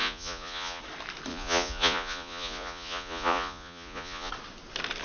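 Irregular footsteps on a debris-strewn wooden floor and stairs, with a sharper knock near the end.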